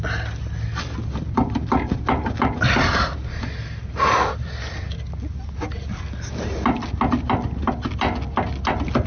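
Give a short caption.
A man panting and breathing hard with effort while he wrestles a seized rubber radius arm bushing off by hand. Scattered clicks and knocks of metal and rubber run through it, with a couple of sharper knocks.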